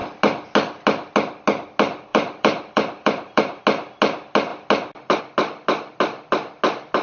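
Hand hammer striking at a wall in a steady run of quick blows, about four a second.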